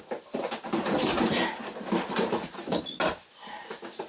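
Handling noises at a wire pigeon cage as a pigeon is taken out: scratchy rustling and light knocks on the wire, with one sharp click about three seconds in.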